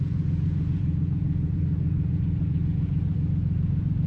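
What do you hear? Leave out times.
Off-road 4x4 engine running at a steady low speed while the vehicle drives slowly along a muddy dirt track, a dull steady drone with no revving.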